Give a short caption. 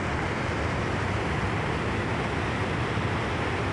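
Water rushing over a low river dam's spillway in a steady roar of whitewater.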